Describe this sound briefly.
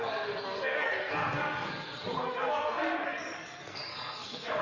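Basketball bouncing on a gym floor amid voices, echoing in a large gymnasium.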